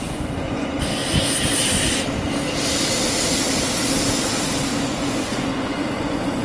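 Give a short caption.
Regional passenger train rolling into the platform.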